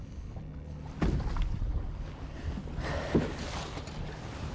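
Wind buffeting the microphone over choppy water lapping against a fishing boat's hull, with a couple of knocks and a louder rush of wind and water around three seconds in.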